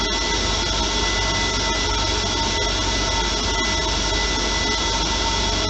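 Steady rush of air through a micro gas turbine combustor test rig, with a thin steady whine in it; the combustor is not yet lit.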